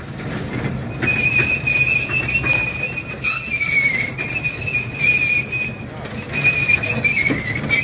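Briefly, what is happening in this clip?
Small sightseeing train running, its wheels squealing on curved track.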